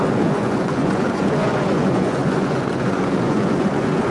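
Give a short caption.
Motorcycle engine running at a steady cruising speed, with a steady drone and the rush of wind over the rider-mounted camera's microphone.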